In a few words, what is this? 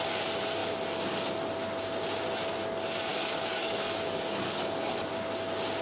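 breadcrumb rustling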